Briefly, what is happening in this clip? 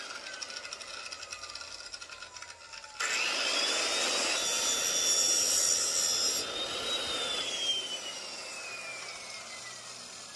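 Electric drill running in wood: its motor whine sinks slowly as it works.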